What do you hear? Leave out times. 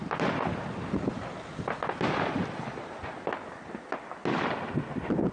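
Daytime fireworks display: aerial shells bursting in the sky in a rapid, irregular string of sharp bangs and crackling reports.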